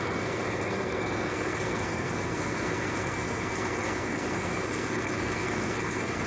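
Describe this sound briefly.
John Deere 3010 tractor engine running loud and steady, heard from close by on the tractor.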